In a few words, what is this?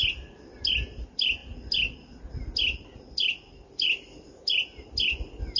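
wren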